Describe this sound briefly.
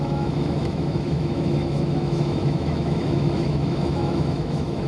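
Steady cabin hum of an Airbus A320 taxiing, its IAE V2500 engines running at low power, heard from inside the cabin beside the wing.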